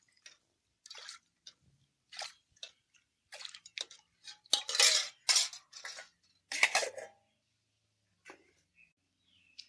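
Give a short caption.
Steel ladle clanking and scraping against aluminium pots as boiled rice and water are ladled from the pot into a bowl.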